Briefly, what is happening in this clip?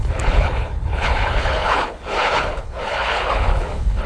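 Wuco hand roller bender being worked along the edge of a standing seam metal roof panel, bending the edge up.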